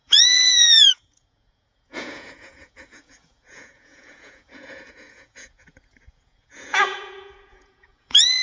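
A loud, high call that rises and falls in pitch, heard twice about eight seconds apart, with fainter scattered sounds between.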